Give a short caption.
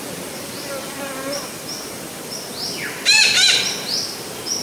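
Red-breasted parakeets calling.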